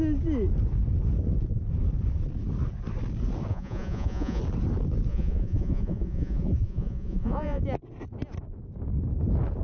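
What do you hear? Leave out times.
Wind buffeting an action camera's microphone: a steady low rumble, with voices talking in a few short stretches over it.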